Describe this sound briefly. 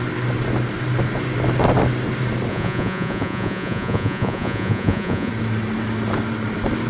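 Snowmobile engine running steadily at cruising speed, heard from the rider's seat.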